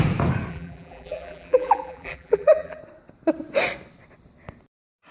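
A person falls onto a hardwood floor with a heavy thud, then several people giggle.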